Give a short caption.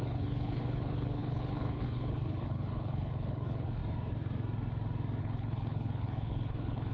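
Royal Enfield Hunter 350's single-cylinder engine and exhaust running steadily at cruising speed from the rider's seat, a new engine still being run in. Wind noise comes through, damped by a wind muff on the microphone.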